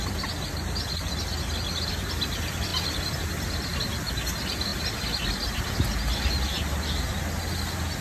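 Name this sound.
birds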